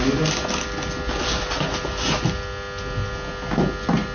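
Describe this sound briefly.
Unpacking noises: rustling and scattered knocks as packed parts, a coiled plastic air hose among them, are lifted out of a cardboard box with a styrofoam insert and set down on a wooden bench.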